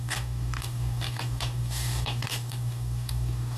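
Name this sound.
paper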